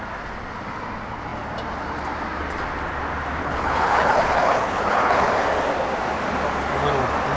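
Road traffic noise from a passing vehicle: tyre and engine noise swells to a peak about halfway through and then fades, over a steady low rumble.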